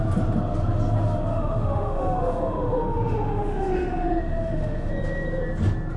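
Traction inverter whine of a JR West 223 series 2000 EMU's Mitsubishi IGBT VVVF drive, several tones gliding steadily down in pitch over the rumble of the running train. A single short knock about five and a half seconds in.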